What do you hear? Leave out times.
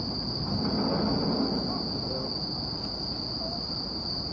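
Crickets chirring in one unbroken high-pitched trill over a low background rumble.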